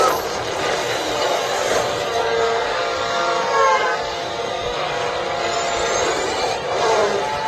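Motorcycle engines racing in a film chase scene, heard through a television's speaker: a thin sound with no bass, with a few rising revs.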